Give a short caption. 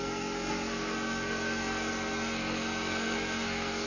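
A motor running steadily with a droning hum.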